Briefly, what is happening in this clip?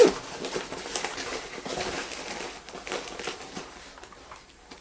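Nylon fabric and webbing straps of an Agilite K19 plate carrier rustling and rubbing as they are handled.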